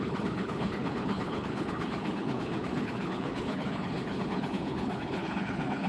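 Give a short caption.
Case steam traction engine working steadily under load as it pulls a plow through soil, a continuous dense mechanical running noise.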